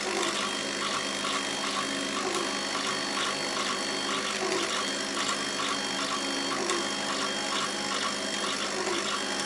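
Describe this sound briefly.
CO2 laser cutter cutting a thin wood sheet: a steady hum of its air-assist pump and fans, with the moving head's motors whining in short, repeated starts and stops as it traces the cuts.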